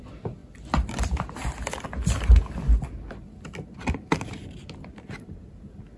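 Papillon–Corgi mix puppy playing with a toy: faint, irregular clicks and taps with some rustling, thinning out over the last second or so.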